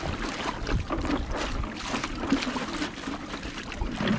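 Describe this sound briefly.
Water sloshing and splashing as a bucket of freshly dug hard clams is rinsed in salt water, with scattered small clicks and knocks throughout. Wind rumbles on the microphone underneath.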